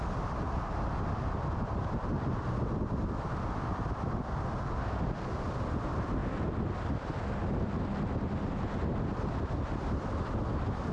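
Motorcycle under way: steady wind rushing over the microphone mixed with engine and road noise.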